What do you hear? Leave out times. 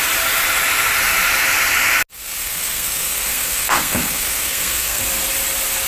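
Steady sizzling hiss of diced carrots and vegetables frying in a pan on a gas stove.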